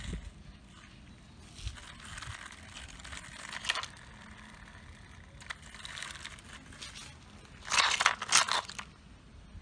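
Loose gravel crunching and scraping as plastic toy excavators are pushed and moved over it, in a few uneven bursts, loudest about seven and a half seconds in.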